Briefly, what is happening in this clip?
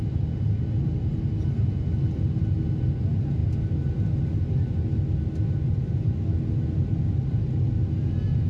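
Jet airliner's engines at takeoff power heard from inside the cabin as the plane climbs away: a loud, steady low rumble with a faint steady whine above it.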